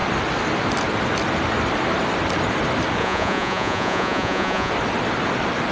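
Steady hiss of room noise in a large, crowded prayer hall, with a few faint clicks about one and two and a half seconds in.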